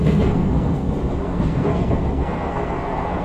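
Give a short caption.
Kawasaki Heavy Industries C151 metro train running at speed, heard from inside the carriage: a loud, steady rumble with the repeated knock of flat-spotted wheels, so bad that the traction motor cannot be heard over it.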